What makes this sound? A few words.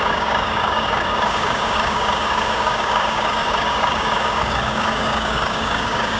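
truck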